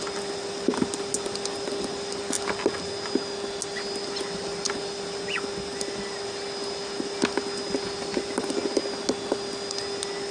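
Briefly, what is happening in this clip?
Diagonal cutters biting and prying the aluminium shell off the ceramic casing of a small bimetal thermostat: scattered sharp metal clicks and crunches, irregular, a few at a time.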